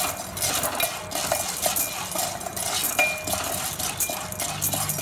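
Metal slotted spoon stirring unpopped popcorn kernels in oil in a stainless steel pan: a dense rattle of kernels, with the spoon scraping and clinking against the steel and short rings from the pan.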